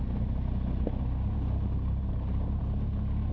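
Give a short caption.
BMW R1200GS Adventure's boxer-twin engine running steadily under way on a gravel track.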